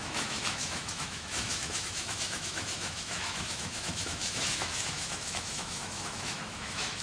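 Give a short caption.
Gloved hands rubbing and kneading wet two-part resin into a pipe patch-repair liner lying on a plastic sheet, a run of uneven rubbing strokes: the liner is being wetted out (impregnated) with resin.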